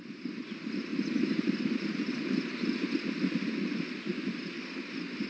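Steady low rumble of distant road traffic picked up by an outdoor nest-cam microphone, with a brief gap of silence just after the start.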